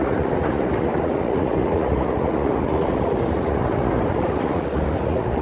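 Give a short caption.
A steady, unbroken rumble.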